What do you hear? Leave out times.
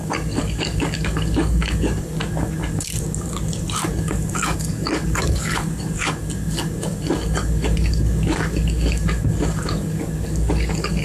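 Close-miked biting and chewing of crispy Popeyes fried chicken nuggets.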